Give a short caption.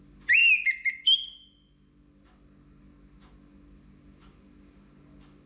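Caged orange-headed thrush singing in full voice.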